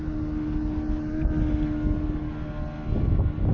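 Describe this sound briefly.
A river cruise boat's engine running steadily under way, a low even hum.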